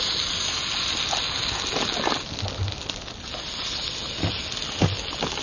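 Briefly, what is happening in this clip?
Cast iron pan sizzling steadily over hot coals as raw cinnamon rolls are set into it, with a few faint taps.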